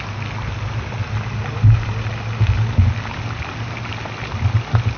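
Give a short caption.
Wind buffeting the microphone outdoors.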